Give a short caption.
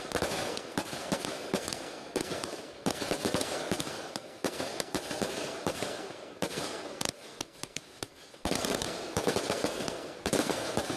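Sky Vandal 404-shot 20 mm F3 compound firework firing in rapid succession.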